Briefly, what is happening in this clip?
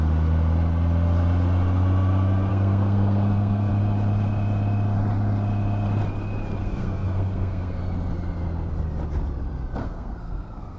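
Honda Gold Wing motorcycle engine under way.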